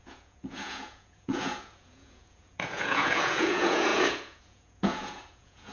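Metal scraper blade scraping excess mortar off the floor tile along the base of the wall: two short scrapes, then one long scrape of about a second and a half, and a sharper stroke about four and a half seconds in.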